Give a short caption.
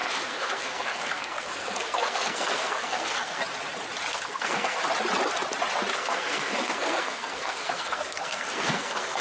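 Lake water lapping and trickling: a steady wash of water with many small splashes and drips throughout.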